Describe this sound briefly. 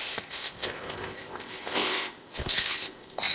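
Aerosol spray-paint cans hissing in short bursts.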